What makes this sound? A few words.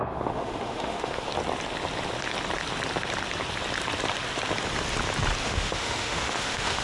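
rain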